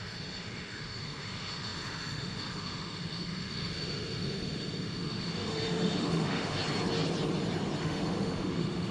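Jet engines of a Northrop F-5E Tiger II running at low power during the landing roll-out: a steady rumble with a thin high whine. The sound grows gradually louder, and a lower steady tone joins about halfway through.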